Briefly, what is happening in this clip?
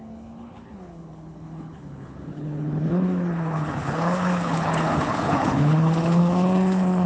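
Rally cars driven flat out on a gravel stage. The engine note climbs and falls and steps with gear changes, over the noise of tyres on gravel.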